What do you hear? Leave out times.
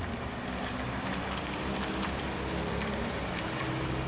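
Ferrari 488 GTB's 3.9-litre twin-turbo V8 running at low revs close by as the car moves slowly.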